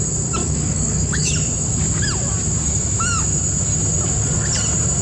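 Baby long-tailed macaque giving about five short, squeaky calls that rise and fall in pitch, spread over the few seconds, with the loudest near one and a half seconds in. A steady high-pitched insect drone runs underneath.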